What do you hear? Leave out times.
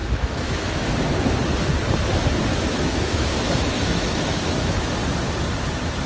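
Heavy surf from a typhoon swell crashing continuously onto the shore, rocks and breakwater, with wind rumbling on the microphone. The sound of the surf shifts abruptly several times.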